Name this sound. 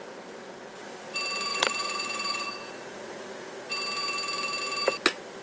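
telephone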